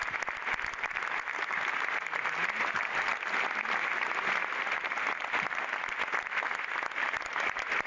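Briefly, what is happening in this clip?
A large theatre audience giving sustained, steady applause, a dense wash of many hands clapping.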